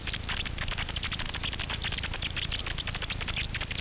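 Mountain bike rolling down a rocky trail: a faint, fast, dense rattle of tyres on stones and loose parts shaking, over a low rumble.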